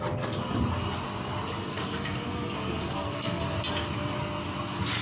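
Steady hiss of a lit gas stove burner under an aluminium pot, with a few light clicks.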